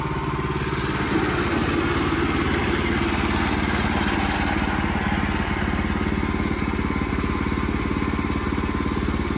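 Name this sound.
sawmill engine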